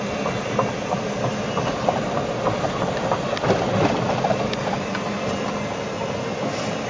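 Golf cart driving along a paved cart path: a steady motor hum with scattered clicks and knocks from the moving cart.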